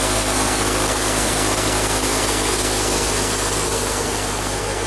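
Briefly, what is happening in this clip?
Tractor engine running steadily while powering a wheat thresher, with the thresher's steady rushing hiss over the engine hum.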